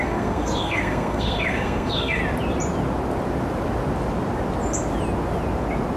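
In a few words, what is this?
bird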